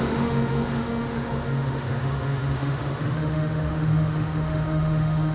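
Inside a vehicle's cab driving in strong wind: a steady low drone with rushing wind noise over it, the drone stepping up in pitch about halfway through.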